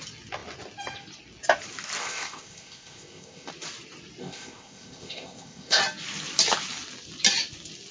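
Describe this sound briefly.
Metal spatula scraping and clanking against a wok while stir-frying water spinach, with food sizzling in the pan.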